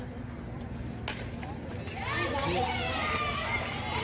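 A softball bat striking a pitched ball: one sharp crack about a second in. Spectators then cheer and yell in high voices as the hit goes into play.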